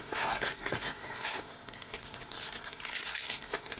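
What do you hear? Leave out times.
Foil wrapper of a 2012 Bowman Platinum baseball card pack crinkling and tearing as it is handled and opened.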